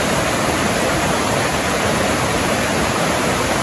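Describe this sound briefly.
Mountain stream rushing over rocks, a steady hiss of water.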